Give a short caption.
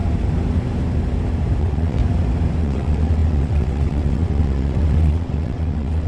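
Car driving at a steady speed: a continuous low rumble of engine and tyres on the road, with a faint steady hum.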